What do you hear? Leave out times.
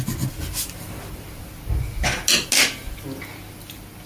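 Pencil lead scratching on paper in short intermittent strokes as lines are drawn.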